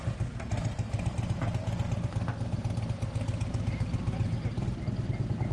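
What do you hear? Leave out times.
2013 Harley-Davidson Dyna Switchback's V-twin, fitted with a Vance & Hines exhaust, air filter and injection tuning, running steadily at idle.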